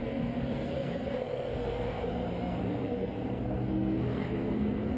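Racing car engines running, a continuous drone whose pitch rises and falls slowly, over a low rumble.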